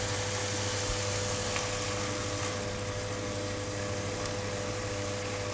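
A steady, faint hum with a thin steady tone and a soft hiss over it; no sizzling or scraping stands out.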